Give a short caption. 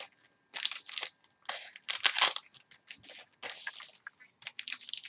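Plastic wrapping crinkling and tearing in irregular bursts as a trading-card box and its packs are unwrapped by hand.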